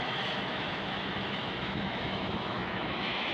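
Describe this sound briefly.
GB Railfreight Class 60 diesel locomotive passing with a train of biomass wagons, its engine running with a steady drone and low hum.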